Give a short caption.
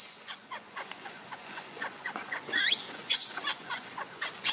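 Newborn macaque crying.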